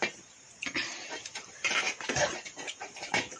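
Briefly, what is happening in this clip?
People eating watered rice by hand from steel bowls: slurping and mouth sounds, with the occasional clink of steel bowls and plates.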